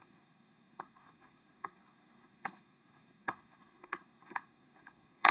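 Plastic protective film being picked at and peeled off a graphics card's plastic shroud, with faint, scattered ticks and crackles. Near the end comes a short, louder clatter of several sharp knocks.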